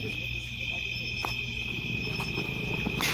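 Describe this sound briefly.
Insects chirping steadily in a high, even tone.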